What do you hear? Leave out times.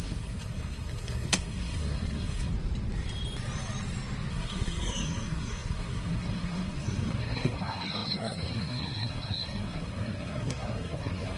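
Steady low rumble of a car driving, engine and road noise heard from inside the cabin.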